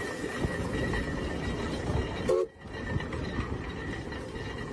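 Steam traction engine running, with exhaust chuffs and clanking gears over a steady hiss. A short low tone sounds about halfway, and the sound drops out for a moment just after.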